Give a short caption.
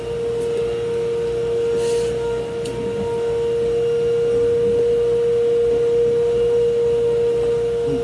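A steady hum at one fixed pitch, with a few faint clicks.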